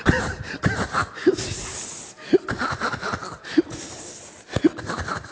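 Scattered laughter and chuckling from a congregation, in short separate bursts over a low murmur of voices.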